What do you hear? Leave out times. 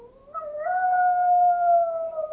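Chihuahua howling like a wolf in long, drawn-out howls.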